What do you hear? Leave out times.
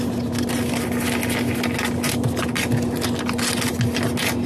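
Paper cash and envelopes rustling and crinkling as they are handled, with scattered light taps and clicks, over a faint steady hum.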